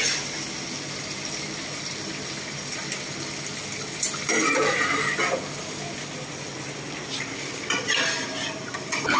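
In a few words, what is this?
frying oil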